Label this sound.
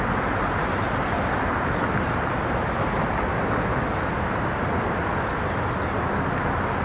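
road traffic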